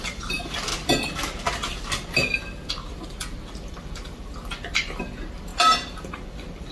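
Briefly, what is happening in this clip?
Metal cutlery clinking against a bowl in irregular, ringing taps.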